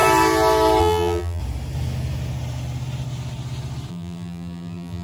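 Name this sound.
freight train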